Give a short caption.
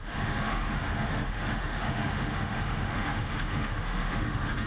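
KZ shifter kart's 125 cc two-stroke engine running hard on track, heard from onboard, its pitch rising and falling through the corners.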